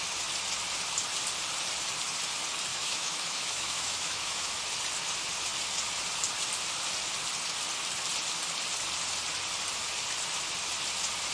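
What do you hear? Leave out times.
Steady rain: an even hiss of many falling drops, with occasional sharper ticks of single drops.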